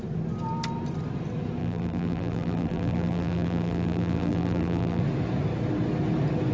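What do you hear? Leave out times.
Diesel truck engine running steadily at low revs.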